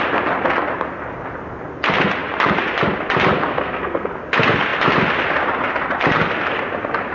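Explosions and heavy weapons fire in a street tank battle: two sudden loud blasts, about one and a half and four and a half seconds in, each followed by a couple of seconds of crackling, echoing rumble, with smaller cracks in between.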